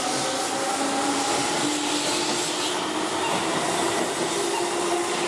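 Keihan electric train, formation 1505, pulling out of the station: its traction motor whine rises steadily in pitch as it gathers speed, over a steady running noise from the cars.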